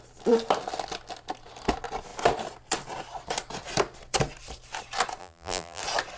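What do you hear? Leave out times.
Cardboard LEGO set box being opened by hand.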